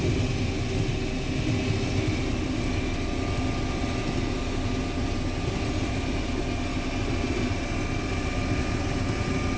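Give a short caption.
Case IH 1680 combine running steadily while picking up and threshing a wheat windrow: a continuous diesel engine and machinery drone heard inside the cab, with a thin high whine that fades in and out.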